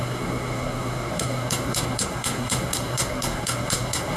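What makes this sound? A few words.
ultrasonic transducer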